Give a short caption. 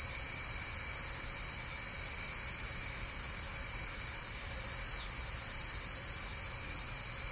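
Steady insect chorus: a continuous high, rapidly pulsing trill of crickets, unbroken and even, over a faint low background rumble.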